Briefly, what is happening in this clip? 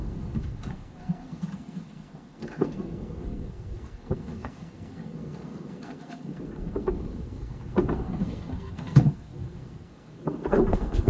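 A wooden pine treasure chest being handled on a workbench: irregular knocks, scrapes and low handling rumble.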